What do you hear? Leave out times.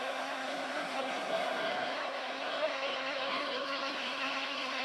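Premacon 1:14.5 scale Liebherr R956 RC excavator working, digging and swinging its boom: a steady, even whir of the model's drive mixed with its sound module's imitation of the real machine's engine, with a constant hum underneath.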